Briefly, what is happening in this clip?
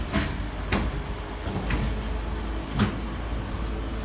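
Heavy diesel engine running steadily.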